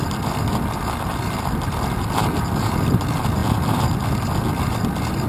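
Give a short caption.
Steady wind and road noise on a handlebar-mounted action camera's microphone during a bicycle ride through city traffic.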